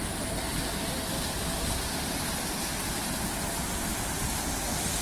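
Fountain jets splashing and water spilling down stepped stone basins, a steady rushing hiss of falling water.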